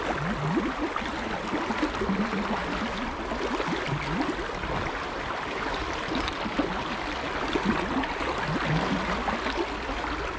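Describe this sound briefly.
Fast, high river water rushing and burbling past in a steady, unbroken wash.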